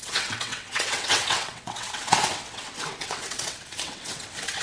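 Crinkling and rustling of a clear plastic bag being opened and a character sheet pulled out of it, with small handling clicks, one sharper about two seconds in.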